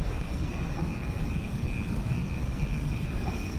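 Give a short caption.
A steady, high-pitched insect trill over a low rumble.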